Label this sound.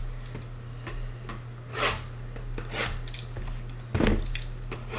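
handling noise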